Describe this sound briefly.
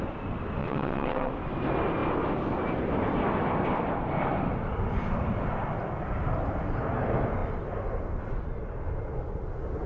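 Twin-engine jet airliner taking off and passing by.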